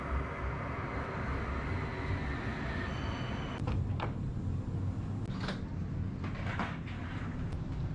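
Electric tram standing at a stop with a steady low rumble. About two and a half seconds in, a short multi-tone chime sounds as the door-open button is pressed. The sliding passenger doors then open with a few clicks and knocks as the rider steps aboard.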